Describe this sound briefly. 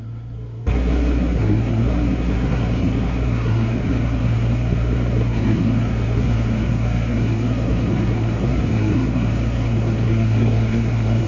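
JCB 8018 mini excavator's three-cylinder diesel engine running steadily while the machine works loose gravel.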